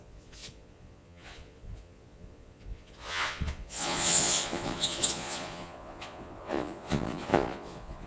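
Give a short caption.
Tools and wooden objects being handled at a cluttered workbench: scattered clicks and knocks.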